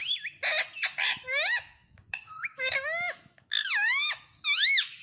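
Ringneck parrot chattering in a rapid string of short calls whose pitch swoops up and down. The string ends in two longer rising-and-falling calls near the end.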